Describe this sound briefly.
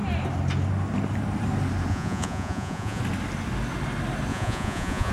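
Night street ambience: a steady low hum of car traffic.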